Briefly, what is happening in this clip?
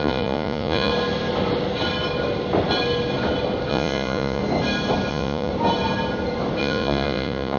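Train rolling slowly behind Frisco 1630, a 2-8-2 steam locomotive, heard from an open coach window.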